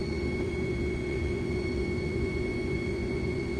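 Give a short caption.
Bridgeport Series One vertical milling machine running, its motor and spindle giving a steady hum.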